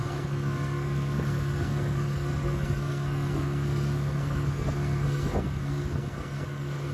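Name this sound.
outboard motor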